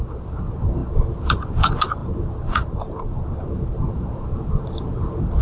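A few faint clicks from computer keys, about four of them between one and three seconds in, over quiet steady room noise.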